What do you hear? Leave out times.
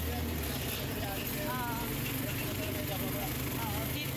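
Motorcycle engine of a sidecar tricycle running steadily while under way, with road and wind noise, heard from inside the sidecar.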